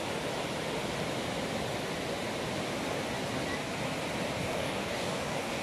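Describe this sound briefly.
Shallow rocky river rushing over rapids, a steady wash of water noise.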